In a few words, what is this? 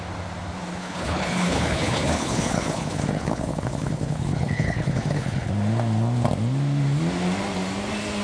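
rally car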